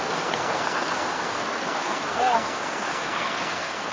Scheveningen - zout water op Scheveningen